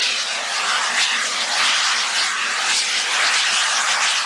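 Peppercorn A1 Pacific steam locomotive No. 60163 Tornado working hard as it hauls its train: its three-cylinder exhaust makes a loud, steady roar.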